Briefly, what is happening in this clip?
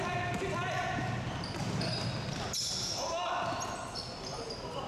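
A basketball bouncing on a wooden sports-hall floor during a game, mixed with players calling out to each other, all echoing in a large hall.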